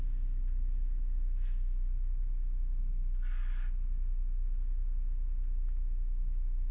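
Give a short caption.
City bus running.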